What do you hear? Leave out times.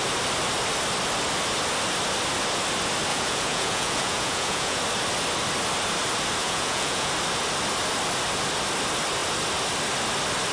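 JetCat turbine of a Boomerang Elan model jet running in flight, mixed with rushing air, heard from on board right beside the engine as a loud, steady hiss that does not change.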